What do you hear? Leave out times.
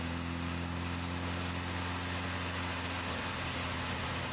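VW T2 camper's air-cooled flat-four running through a JK Stainless single quiet pack exhaust, heard from the rear bumper while driving.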